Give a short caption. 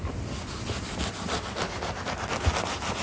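Kitchen knife cutting segments out of a peeled pink grapefruit on a wooden cutting board: faint, repeated slicing and scraping strokes of the blade through the fruit's membranes, in several bouts with short pauses.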